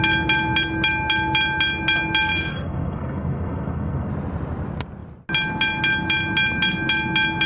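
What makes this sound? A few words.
crossing bell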